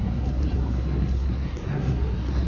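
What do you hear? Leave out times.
Steady low rumble of a road vehicle's engine running close by, with faint voices in the background.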